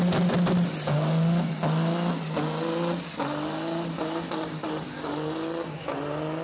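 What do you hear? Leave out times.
Western Star semi truck's diesel engine at full throttle, accelerating hard down a drag strip. Its pitch climbs and drops back over and over as it works through the gears, with a high whistle rising and falling in step.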